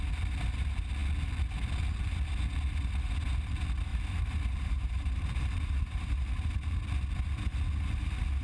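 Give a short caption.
Steady rush of riding wind on the microphone of a motorcycle cruising at a constant road speed, a deep rumble with the engine and road noise mixed under it and no change in pace.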